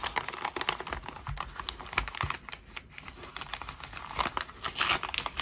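Gold paper padded mailer being crinkled and torn open by hand: dense crackling of stiff paper with short tearing rips, loudest near the end.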